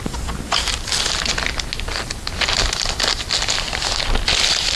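Thin clear plastic bag crinkling and crackling as it is handled and pulled up out of a packing box.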